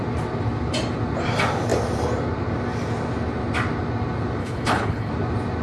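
A few light clicks and knocks from a plate-loaded barbell and preacher-curl bench during curl reps, spaced a second or more apart, over a steady low hum.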